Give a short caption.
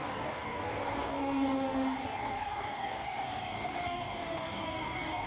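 Running noise inside an SMRT C151B metro train: a steady high whine with higher overtones over a low rumble of wheels on rail.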